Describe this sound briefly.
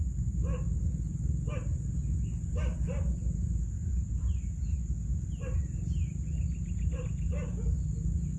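Outdoor riverside ambience: a steady low background with a thin, high, steady tone, and many short, irregular animal-like calls or clicks scattered throughout.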